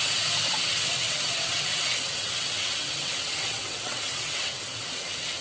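Chopped onions sizzling in a pan, a steady hiss that eases a little in the second half, with a few light clicks of a spoon stirring them near the end.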